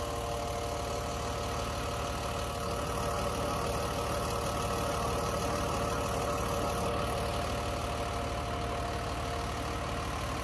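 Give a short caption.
A jet fuel truck's engine idling steadily with the hood open, a constant multi-pitched hum over a low rumble.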